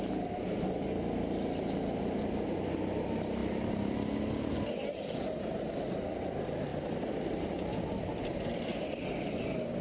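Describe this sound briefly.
Go-kart engine running hard on the driver's own kart, its pitch rising and falling over and over as the throttle is opened and eased through the corners, sounding muffled with little high end.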